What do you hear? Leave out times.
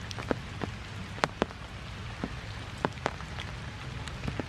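Steady rain falling on forest foliage, with many sharp, irregular taps of drops landing close by.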